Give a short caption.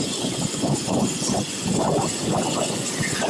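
Motorcycle ride on a wet road: steady engine and road noise with irregular buffeting throughout.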